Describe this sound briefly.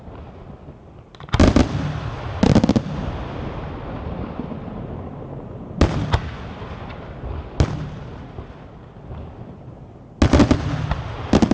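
Aerial firework shells bursting in a display.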